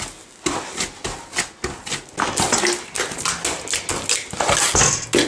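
Sweet bread dough being beaten by hand in a bowl: a run of slapping strokes, sparse at first, then quicker and louder from about halfway through.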